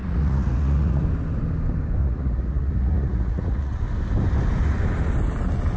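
Wind rushing over the microphone of a camera riding on a moving bicycle, a steady low rumble with hiss on wet road. A low steady hum fades out after about two seconds.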